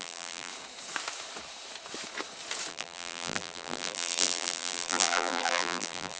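Scattered knocks, clicks and rustling of people moving about and settling inside a car, with a brief falling tone about five seconds in.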